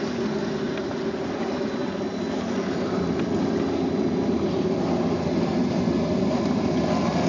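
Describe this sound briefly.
Traxxas TRX-4 Defender and CrossRC BC8 Mammoth RC scale crawlers driving slowly, their electric motors and geared drivetrains whining steadily, with tires crunching over gravel and pine needles.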